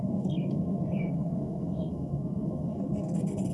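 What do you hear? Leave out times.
A steady low background hum.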